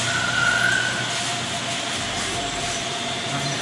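Steady shop background noise: a constant hum with a faint held tone under it, and a short higher tone lasting about a second near the start.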